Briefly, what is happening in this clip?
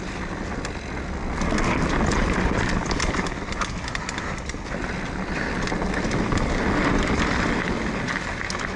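Mountain bike being ridden along a dirt singletrack trail: steady tyre noise over dirt and rocks with frequent small rattles and clicks from the bike, swelling louder now and then.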